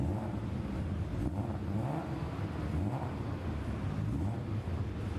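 A car engine running, mostly at a steady idle, with small rises and falls in pitch between about one and a half and three and a half seconds in.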